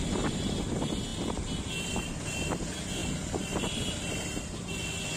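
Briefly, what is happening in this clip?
Motorcycle riding along a road, heard from the rider's seat: the engine running steadily under a constant rush of wind and tyre noise.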